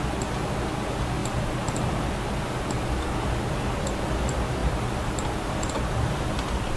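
Computer mouse clicking at irregular intervals, a dozen or so short sharp clicks, over a steady low hum.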